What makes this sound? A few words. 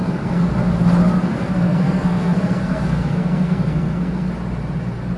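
engine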